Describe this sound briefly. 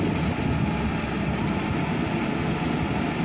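Diesel engine of a JCB tracked excavator running steadily.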